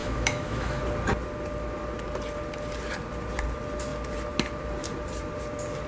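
Scattered light clicks and taps of a ceramic bowl and silicone spatula against a ceramic baking dish as thick batter is poured and scraped in, over a faint steady hum.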